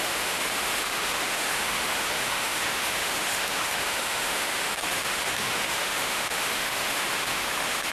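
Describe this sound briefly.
Steady rain, an even hiss with scattered sharper, louder drop hits.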